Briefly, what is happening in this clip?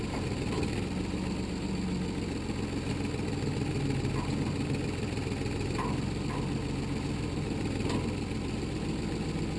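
A 1981 Ford 555 backhoe's engine runs steadily while the boom and bucket dig, its pitch stepping up and down as the hydraulics take load. A few short sharp knocks come through over the engine.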